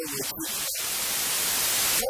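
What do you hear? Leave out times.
A man preaching in Burmese through a microphone in short phrases with long pauses. A steady hiss fills the pauses and swells louder the longer each pause lasts.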